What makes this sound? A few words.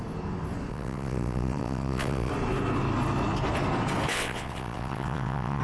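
motor vehicle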